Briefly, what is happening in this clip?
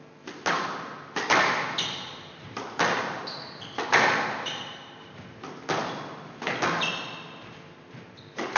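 A squash rally.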